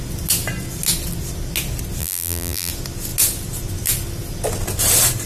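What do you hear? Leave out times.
Fresh yardlong beans snapped into short pieces by hand.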